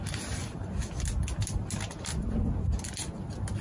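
Thin protective plastic wrap crackling in short, irregular clicks as it is peeled off a green iPad Air 4, with a soft low knock of the tablet being handled about three seconds in.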